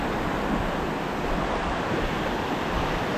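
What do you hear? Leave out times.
Ocean surf breaking and washing up the beach: a steady, even rushing noise.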